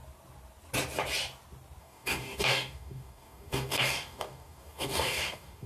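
Kitchen knife slicing a red apple thinly on a wooden cutting board: four cuts about a second and a half apart, each ending in a sharp tap of the blade on the board.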